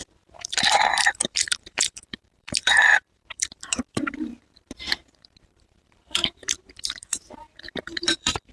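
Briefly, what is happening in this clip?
Close-up chewing of crunchy food, beginning with a bite of raw cucumber.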